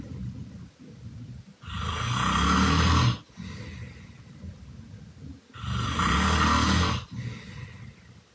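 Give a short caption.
A man snoring loudly in his sleep.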